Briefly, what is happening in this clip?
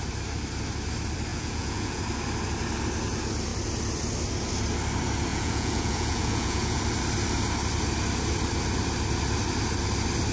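Tractor-driven threshing machine running steadily under load as dry chickpea plants are fed in: the tractor engine and the thresher's drum and sieves make a dense, continuous mechanical noise.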